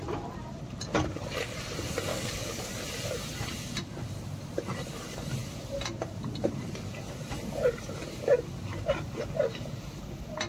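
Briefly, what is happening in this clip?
Mutton pieces sizzling in oil in a pressure cooker while a metal spoon stirs them, clicking and scraping against the pot.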